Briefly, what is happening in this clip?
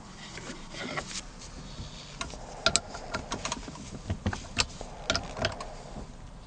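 A keyed drill chuck being worked by hand with its chuck key: irregular sharp metal clicks and rattles of the key's teeth on the chuck's gear ring.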